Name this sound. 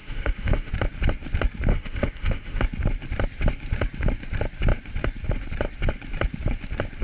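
footsteps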